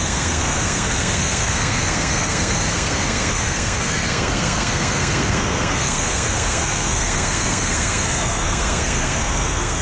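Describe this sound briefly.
Loud, steady rush of wind on a camera microphone in skydiving freefall, with a thin high whistle that wavers and dips in pitch.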